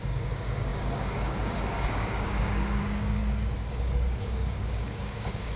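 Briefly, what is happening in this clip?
Koleje Dolnośląskie SA139-014 diesel multiple unit going by on the rails: a low engine drone under a rushing wheel-and-rail noise that swells and eases.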